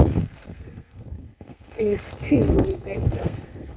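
Wind rumbling on the microphone while someone walks through fresh snow, with voices about halfway through.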